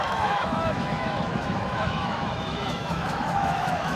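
Crowd of football spectators in the stands, many voices talking and shouting over each other at a steady level.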